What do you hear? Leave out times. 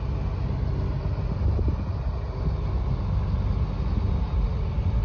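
Truck-mounted mobile crane's diesel engine running steadily as it lowers a narrowboat on slings.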